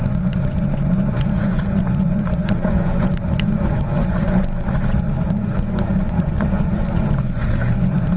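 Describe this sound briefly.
Quad bike engine running steadily as it pushes through a flooded track.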